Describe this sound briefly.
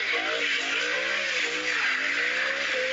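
BMW coupe doing donuts, its engine revving up and down over and over while the rear tyres spin and squeal in clouds of smoke.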